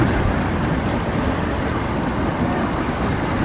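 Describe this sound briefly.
Steady outdoor noise of wind and surf.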